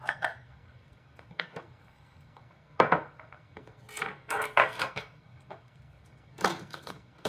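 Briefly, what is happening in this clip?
Small craft pots, a glass jar and a metal tin, being opened and their lids set down on a tabletop: a run of sharp clicks, light clinks and scrapes of metal and glass.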